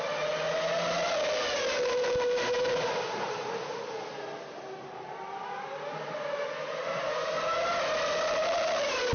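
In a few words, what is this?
race car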